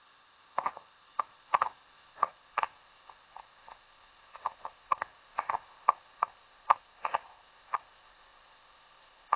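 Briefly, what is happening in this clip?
Wooden spoon knocking and scraping against an aluminium mess tin while noodles in broth are stirred.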